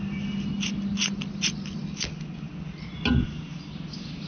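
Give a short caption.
A lighter is struck several times, sharp clicks.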